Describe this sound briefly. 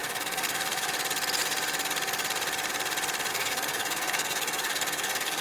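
A steady, unchanging hum with a hiss over it and a faint steady whine.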